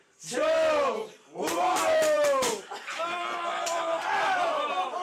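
A group of people shouting a countdown in unison, with several sharp pops of a paintball gun firing in quick succession about one and a half seconds in, followed by continuous excited shouting and yelling.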